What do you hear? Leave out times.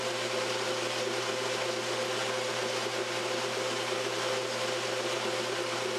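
1968 Kenmore top-loading washer agitating a load: its motor and agitator drive run with a steady, even hum and the wash water churns.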